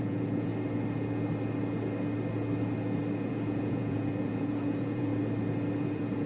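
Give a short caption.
Steady cabin hum inside an MD-80 jetliner on the ground, with a low drone.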